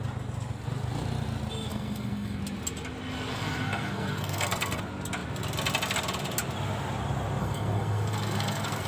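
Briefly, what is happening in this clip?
Low motor-vehicle rumble that swells and fades several times.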